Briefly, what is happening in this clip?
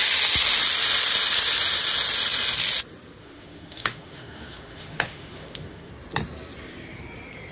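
A tadka of mustard seeds, urad dal, curry leaves and dried red chillies frying in hot oil, the mustard seeds crackling and popping in quick sharp pops.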